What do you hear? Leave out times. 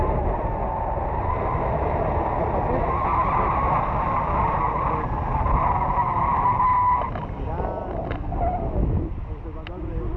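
Strong wind rushing over the camera microphone in paraglider flight.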